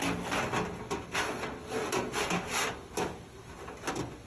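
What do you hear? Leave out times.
Sheet-metal filing cabinet panels being handled and fitted together.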